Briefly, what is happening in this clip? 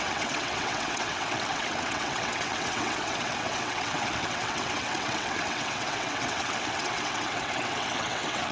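Shallow stream flowing over stones, a steady rush of water with no change in level.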